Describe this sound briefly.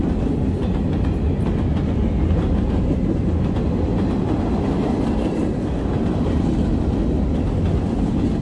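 Long Norfolk Southern manifest freight train passing close by: a steady, loud rumble of covered hoppers and tank cars rolling on the rails.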